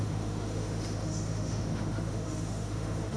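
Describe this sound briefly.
A heavy machine's engine running steadily, with a deep even drone.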